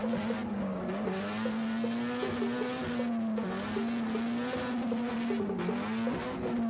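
Drift car engine held high in the revs, heard from inside the cabin. Its note sags briefly a few times, around three and a half and six seconds in, over a steady tyre screech.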